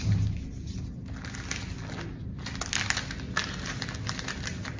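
Paper dollar bills and a clear plastic binder pocket crinkling and rustling as the bills are handled and slid into the pocket, with scattered small clicks.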